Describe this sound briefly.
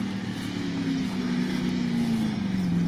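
Off-road vehicle engine revving under load in swamp mud, its pitch rising and falling over and over.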